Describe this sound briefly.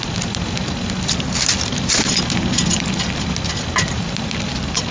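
Gray squirrel foraging in a tray of birdseed: irregular small clicks and rattles of seeds being nosed through and cracked.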